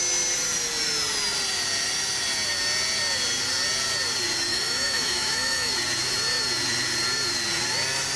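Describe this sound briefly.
Electric angle grinder with a thin cutting disc running and cutting through a 3 mm steel plate. Its high whine dips and recovers several times as the disc bites.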